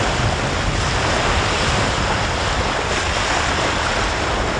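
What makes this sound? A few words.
water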